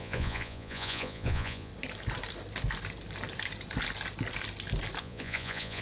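Bare hands squishing and turning chopped raw chicken with seasonings in a plastic bowl: faint, irregular wet squelches with a few soft knocks.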